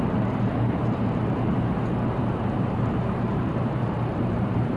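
Steady low ambient rumble with no distinct events: background room tone.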